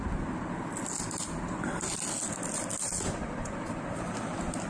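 Foil seal on a plastic jar being broken and peeled off by hand: crinkling and tearing with scattered clicks, busiest between about one and three seconds in.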